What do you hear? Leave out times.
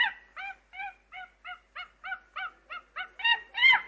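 Ducklings peeping in many short, arching calls.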